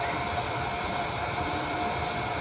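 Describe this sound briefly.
Toy bubble machine's small fan motor running with a steady whine and hiss.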